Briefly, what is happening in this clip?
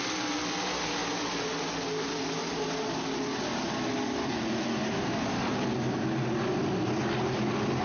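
A pack of dirt-track modified race cars' V8 engines running hard in a heat race, several engine notes overlapping and rising and falling in pitch as the cars drive through the turns and pass by.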